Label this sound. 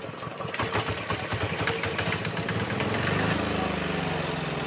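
diesel engine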